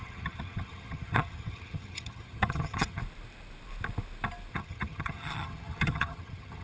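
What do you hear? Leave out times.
Motorcycle running at low speed, with wind buffeting and crackling on the helmet-mounted microphone.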